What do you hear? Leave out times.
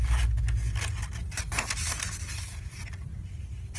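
Paper being fed into an Olympia SM2 portable typewriter: the sheet rustles and scrapes as it slides around the platen, with scattered clicks and snaps as the paper bail and carriage are handled.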